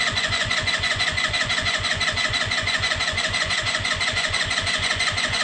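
Electric starter cranking the Peugeot Django 125's four-stroke single-cylinder engine, with an even pulse of about seven beats a second, without firing. The engine is turning over while fuel is drawn up to fill the newly fitted carburettor's float bowl.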